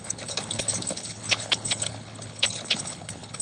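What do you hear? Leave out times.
A horse trotting on long lines: hoofbeats on dry turf.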